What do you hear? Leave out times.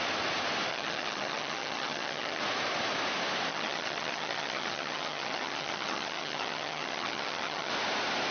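Iguazu Falls: the loud, steady rush of a huge volume of falling water, without a break.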